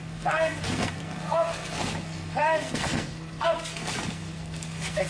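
Short shouted counts, about one a second with five in a row and a sixth near the end, the rhythmic calling of a group calisthenics drill. A steady low hum runs beneath them.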